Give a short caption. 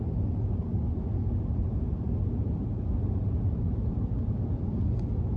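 Steady, low outdoor background noise, mostly deep in the bass, with no distinct events.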